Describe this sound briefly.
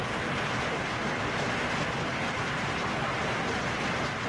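Heavy downpour of rain and hail falling steadily on trees and foliage, a dense, even hiss with no let-up.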